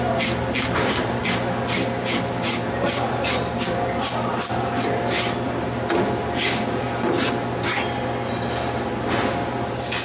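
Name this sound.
fish scaler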